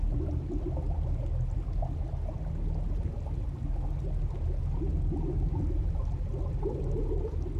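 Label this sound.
animal calls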